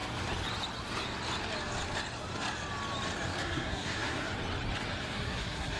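Several radio-controlled short-course trucks racing on a dirt track, their motors whining and changing pitch as they speed up and slow down, over a steady wash of noise.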